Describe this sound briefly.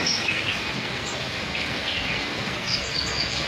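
Many small birds chirping over a steady hiss of falling rain.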